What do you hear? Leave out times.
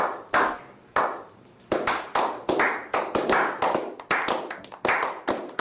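A slow clap by a small group of men.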